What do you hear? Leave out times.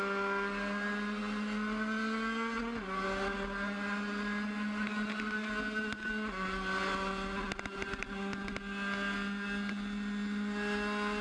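Onboard sound of a 50cc race motorcycle's engine running at high revs.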